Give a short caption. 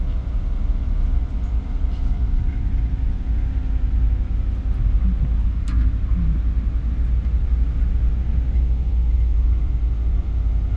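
Ram 2500 Power Wagon driving along a dirt forest track, heard from inside the cab: a steady low rumble of engine, drivetrain and tyres, with a few brief clicks and scrapes.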